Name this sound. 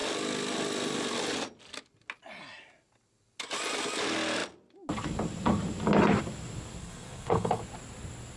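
drill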